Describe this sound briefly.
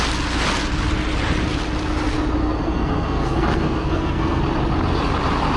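Tractor engine running steadily at idle while granular kieserite fertilizer pours from a big bag into a spreader hopper, with crackling and rustling from the bag's plastic liner.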